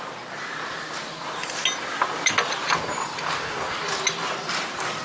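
Light metal clicks and taps of a steel gear-shift fork and hand tools knocking against each other inside an open tractor gearbox housing: a short cluster of clicks around the middle and one more a little later, otherwise quiet.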